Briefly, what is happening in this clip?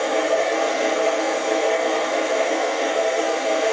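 Lionel LionChief Plus RS-3 model diesel locomotive's onboard sound system playing a steady diesel idle, a hum of several even tones, while the engine stands still.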